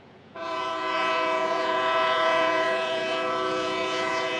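Union Pacific diesel locomotive's air horn sounding one long blast, a chord of several steady notes sounded together, starting suddenly about half a second in, over the low rumble of the approaching train.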